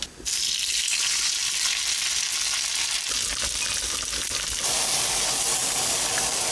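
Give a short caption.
Spoon and utensil clinks and knocks against a pot.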